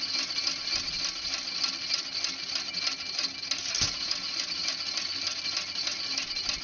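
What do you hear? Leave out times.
1917 Economy hit-and-miss stationary gas engine running.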